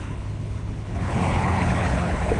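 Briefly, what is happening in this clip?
Supercharged 5.0L V8 of a Ford F-150 accelerating hard several times, its engine pitch climbing in repeated sweeps over steady road noise.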